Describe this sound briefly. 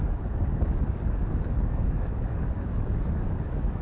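Wind buffeting the camera microphone: a loud, steady low rumble that rises and falls slightly.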